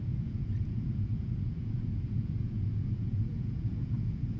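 Steady low rumble of a jet airliner's engines and airflow, heard inside the passenger cabin during the descent to land.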